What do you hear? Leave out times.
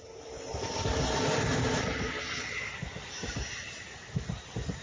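New Jersey Transit train of double-deck coaches passing close by at speed.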